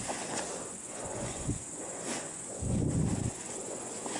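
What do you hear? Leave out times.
Grasshoppers chirring steadily in a meadow, a thin high-pitched trill, with a few soft rustling footsteps through tall grass.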